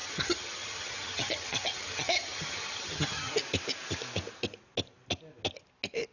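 Fog machine jetting smoke with a steady hiss that cuts off about four seconds in, with coughing and spluttering through it and after it.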